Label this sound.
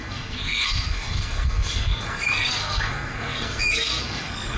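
bird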